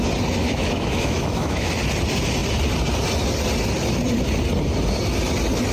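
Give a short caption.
SKM blue-and-yellow electric multiple unit commuter train approaching and running close past on the tracks, its wheels rumbling on the rails.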